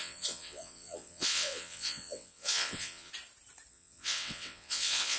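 A man climbing a metal pipe gate: a sharp knock about two and a half seconds in, bursts of rustling and scuffing, and a few short squeaks.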